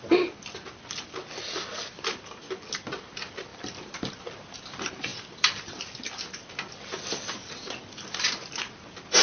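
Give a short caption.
Eating by hand: fingers squishing and mixing rice with egg curry on steel plates, with wet chewing and lip-smacking, heard as a run of small irregular clicks.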